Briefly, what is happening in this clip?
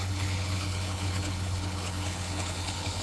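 Grinder motor running with a steel woodturning chisel held against its stone wheel: a steady hum under a continuous grinding hiss, as a 45-degree bevel is ground onto the chisel's tip.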